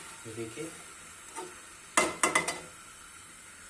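Metal spatula scraping and knocking against a metal cooking pan while stirring thick okra and potato curry, with a burst of quick scrapes and taps about one and a half seconds in, over a faint steady sizzle.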